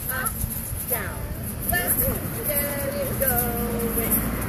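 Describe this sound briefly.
Egg shakers rattling over and over, a high hissy shake, under the voices of small children and adults.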